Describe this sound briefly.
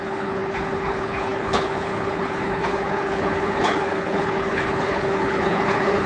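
Steady drone of commercial kitchen equipment, with a constant hum held at one pitch and a faint click or two.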